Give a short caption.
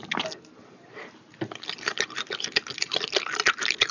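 Close-miked wet chewing and lip smacking of raw beef sashimi, a dense run of small sticky clicks.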